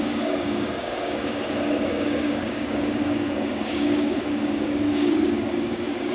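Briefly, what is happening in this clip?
Battery-electric city buses pulling slowly past, giving a steady electric hum and a thin high whine.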